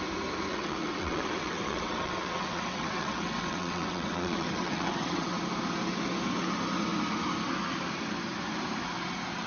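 Roborock Q9 Max robot vacuum running, its suction fan and brushes giving a steady whir with a constant low hum as it edges along a baseboard on a hard laminate floor.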